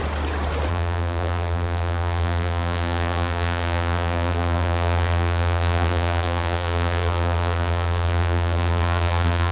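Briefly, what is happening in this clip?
Seashore ambience: a steady low rumble with faint water lapping against the rocks.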